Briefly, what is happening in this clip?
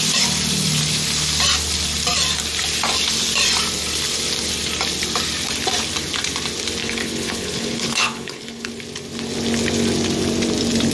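Quail eggs stir-frying in hot oil in a wok: a steady sizzle, with a metal spatula scraping and clicking against the pan.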